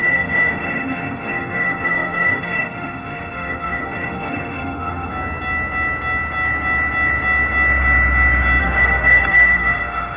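Railroad crossing bells ringing steadily while a Metra commuter train approaches, its low rumble building from about halfway in and loudest near the end.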